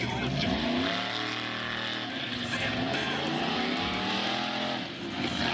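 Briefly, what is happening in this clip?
Pickup truck's engine revving hard as it charges a ramp and jumps a pile of crushed cars, its pitch climbing and falling several times as the driver works the throttle.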